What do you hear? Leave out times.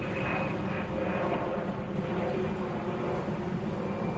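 A steady engine rumble that goes on throughout.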